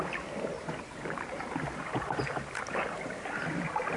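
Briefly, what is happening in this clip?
Water splashing and sloshing irregularly as someone wades through a shallow creek.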